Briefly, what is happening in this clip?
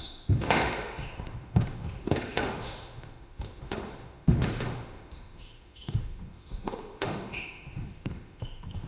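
Squash rally on a glass show court.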